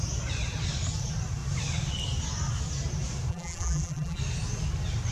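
Birds chirping in short repeated calls over a steady low rumble.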